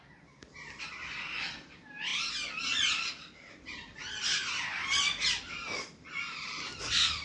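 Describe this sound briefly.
Rose-ringed parakeets calling in several bouts of wavering, chattering squawks.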